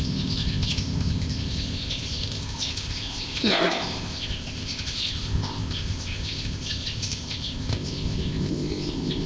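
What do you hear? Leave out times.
Small birds chirping on and off over a steady low background hum.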